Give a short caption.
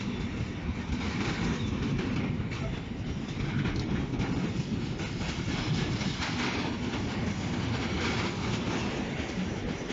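Container freight train rolling past close by.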